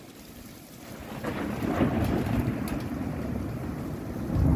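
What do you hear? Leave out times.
Steady rain falling.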